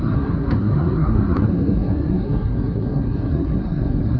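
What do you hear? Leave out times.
VCR rewinding a VHS tape at full speed on open reels: a steady whir from the capstan/reel motor and spinning reels.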